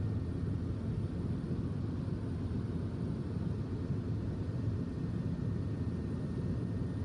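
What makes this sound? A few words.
airplane engine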